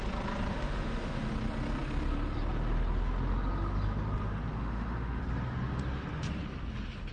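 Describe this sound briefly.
An SUV driving up and passing close by.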